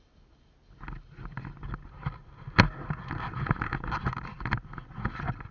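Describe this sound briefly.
Bicycle-mounted camera rattling and jolting as the bike rides over rough dirt: tyres crunching, frame and chain clattering.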